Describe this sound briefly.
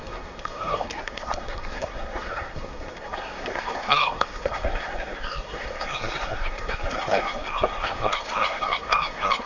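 Birds calling.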